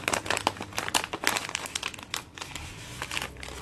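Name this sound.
plastic sleeve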